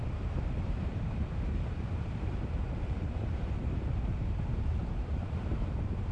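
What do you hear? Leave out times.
Steady wind buffeting on the microphone of a camera mounted on a moving car, a low rumble mixed with road noise as the car drives along.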